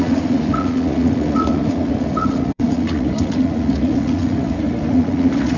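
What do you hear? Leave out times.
A metal ladle clinks a few times against a large aluminium pot of bakso broth as broth is ladled into a plastic bag, over a steady low drone.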